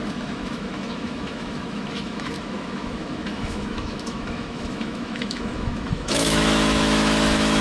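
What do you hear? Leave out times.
The electric pump of a Kawasaki 2-in-1 battery knapsack sprayer hums steadily while water hisses out of the lance nozzle.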